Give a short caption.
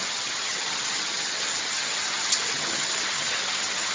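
Heavy thunderstorm rain pouring steadily, with a few sharp ticks of drops striking close by.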